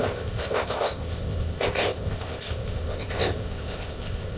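Metal cutlery clinking and rattling as a knife is picked out from among other utensils: a handful of short, sharp clinks spread over a few seconds, the loudest about half a second in and just before two and a half seconds in.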